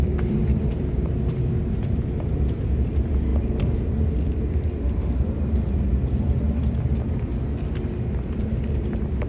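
Steady low rumble and faint hum of an underground metro station's background, with light, irregular ticks of footsteps on the tiled platform.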